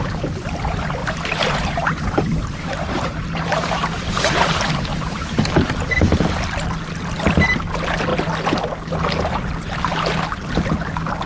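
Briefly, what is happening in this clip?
Water lapping against a sit-on fishing kayak with wind on the microphone, under a steady low hum.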